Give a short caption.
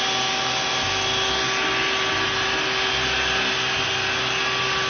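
Water cannon on an Isuzu water tanker truck firing a long jet, a steady rushing hiss with the pump's even hum under it. The sound starts and stops abruptly.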